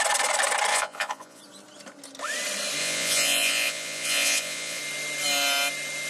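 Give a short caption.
Scattered knocks and taps from wooden parts being worked.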